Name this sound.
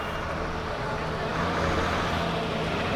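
traffic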